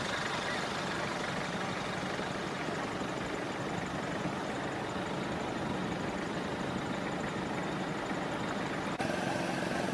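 Steady noise of idling vehicle engines and road traffic. About nine seconds in, the sound changes abruptly to a steadier engine hum.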